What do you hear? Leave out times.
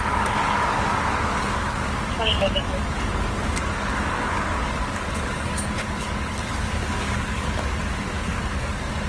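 Police SUV engine idling with a steady low rumble.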